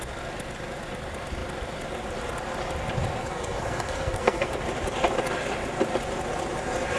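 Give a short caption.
A train approaching along the line, its sound growing steadily louder.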